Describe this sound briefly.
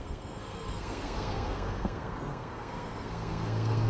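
Road traffic: cars passing one after another on the road alongside, each swelling and fading. The loudest pass.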